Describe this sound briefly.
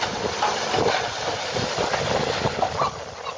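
A dump truck's load of red soil and rock clods sliding out of its tipped bed and tumbling onto the pile, a noisy rush with many irregular knocks and rattles of falling lumps.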